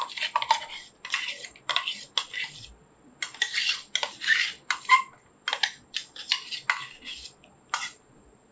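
A metal spoon scraping and clinking against the inside of a stainless-steel mixer-grinder jar as a wet ginger, garlic and green chilli paste is scraped out, a rapid irregular run of short scrapes and knocks.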